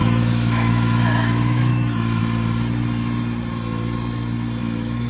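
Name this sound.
sweeper engine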